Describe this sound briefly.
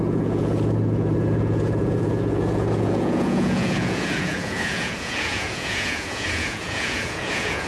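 A train approaching and passing.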